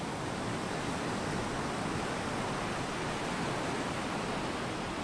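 Surf breaking and washing onto a sandy beach: a steady rush of waves that swells slightly in the middle.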